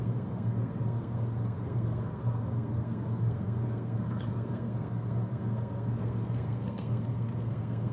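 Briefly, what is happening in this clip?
Steady low hum over an even background hiss.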